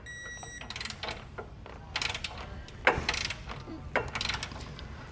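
Ratcheting torque wrench clicking in several short bursts as a bolt is tightened down to the manufacturer's torque setting.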